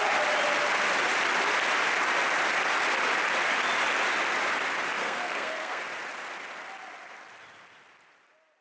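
Audience applauding, a dense steady clapping that fades away over the last few seconds.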